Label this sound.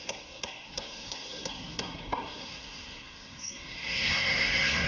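power tool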